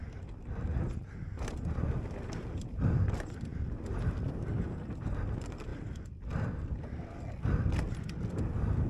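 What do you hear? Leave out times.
Giant Reign full-suspension mountain bike ridden fast down a rough dirt trail: a continuous rolling tyre noise with an irregular clatter and jolts as the bike hits bumps.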